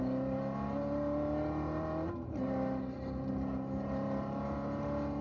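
Supercharged 6.2-litre V8 of a bolt-on-modified C7 Corvette Z06 accelerating hard, its pitch climbing in third gear. About two and a half seconds in comes a quick upshift to fourth, with the pitch dropping suddenly, and the engine pulls on with a slowly rising pitch.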